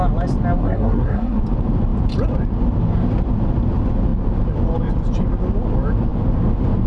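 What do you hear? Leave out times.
Steady road and engine rumble inside a car cruising along a highway, with faint speech now and then.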